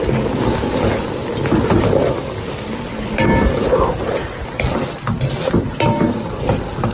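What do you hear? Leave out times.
Pot of eru greens and meat simmering.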